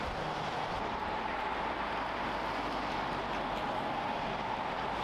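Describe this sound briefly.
Heavy trucks and cars passing on a highway: a steady mix of diesel engine noise and tyre roar on the road surface.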